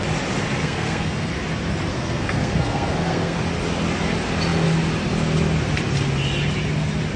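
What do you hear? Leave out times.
Steady road traffic noise, a continuous low rumble of passing vehicles, with a few faint clicks of a knife on fruit and a cutting board.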